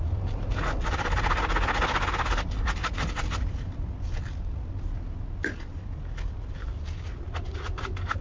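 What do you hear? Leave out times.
Scouring sponge scrubbing a rusty wire cutter in soapy water.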